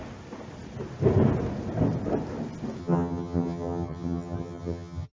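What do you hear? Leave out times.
Thunderstorm sound.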